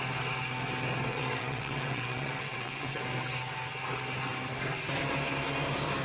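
Vintage Ski-Doo snowmobile's two-stroke engine running at a steady speed while the sled travels, heard from the rider's seat.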